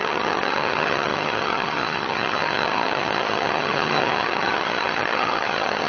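Jet engines of an Airbus A380 moving along the runway, heard from a distance as a steady rushing hum with a thin steady high whine.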